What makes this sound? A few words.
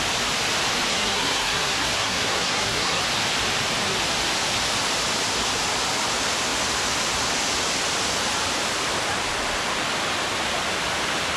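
waterfall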